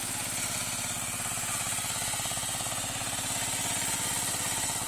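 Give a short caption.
Kamco KMB200 power tiller's single-cylinder diesel engine running steadily under load as the rotary tiller works through deep paddy mud.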